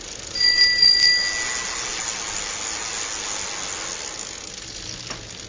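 Bicycle bell rung in a quick run of several strikes about half a second in, its ring fading out within the next second. A faint steady hiss follows.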